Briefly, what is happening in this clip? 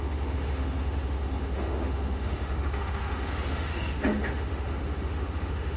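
Excavator's diesel engine running steadily with a deep rumble, with scattered metallic clanks and short squeaks from the working machine.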